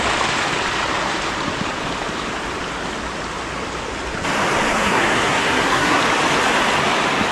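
A small woodland creek rushing over rocks, a steady wash of running water. About four seconds in it turns louder and brighter, close beside a small cascade.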